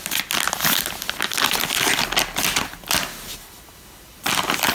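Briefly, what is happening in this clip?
Plastic wet-wipes packet crinkling as a baby handles it, in several bursts of irregular crackling with short quiet pauses between them.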